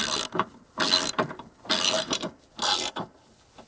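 Socket ratchet wrench clicking through four short back-and-forth strokes, about one a second, as it turns a bracket bolt on a steel canopy mount.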